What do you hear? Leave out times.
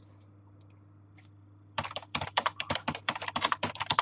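Fast typing on a computer keyboard.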